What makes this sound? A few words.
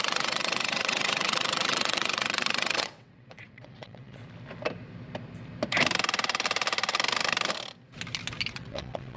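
impact wrench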